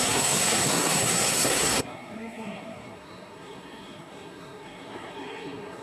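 A freight train running past close by: a loud, even rushing noise that cuts off abruptly about two seconds in. After that, only much quieter railway station background remains.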